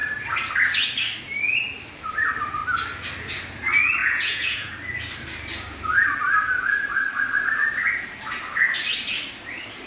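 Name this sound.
bird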